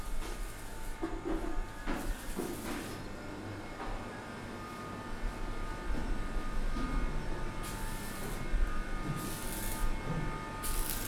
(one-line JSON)
{"title": "Shuk ha-Katsavim St, Jerusalem - Suq", "date": "2015-03-20 08:30:00", "description": "The Suq in the Old City of Jerusalem. Early in the morning, most of the stores are still closed but a few merchants have already started working.", "latitude": "31.78", "longitude": "35.23", "altitude": "761", "timezone": "Asia/Hebron"}